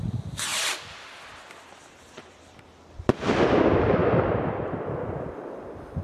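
Firework rocket: a short, loud hiss as it launches about half a second in, then one sharp bang as it bursts a little over three seconds in, followed by a fizzing spray of sound that slowly fades as the stars fall.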